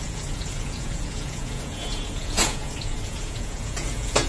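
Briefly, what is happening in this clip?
Chopped onions sizzling in hot mustard oil in a kadhai: a steady frying hiss broken by a few sharp clicks.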